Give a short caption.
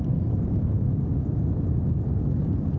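Jet airliner heard from inside the cabin during the takeoff roll.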